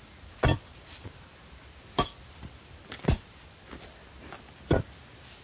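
Square-bladed shovel chopping down into a pile of dug-up sod clumps: four separate sharp strikes, a second or more apart, with near silence between.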